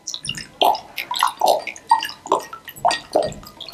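Vinegar pouring out of a narrow-necked glass bottle into a glass cup, glugging and splashing in a quick irregular run of gulps.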